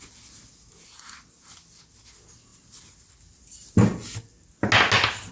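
Shop rag being twisted and rubbed inside the bore of a motorcycle brake master cylinder held in the hands: faint cloth rustling, then two louder scuffs about a second apart, a little over three and a half seconds in.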